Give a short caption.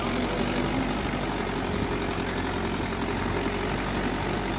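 Mahindra Yuvo 575 DI tractor's four-cylinder diesel engine running steadily under load while pulling a tine cultivator through dry soil.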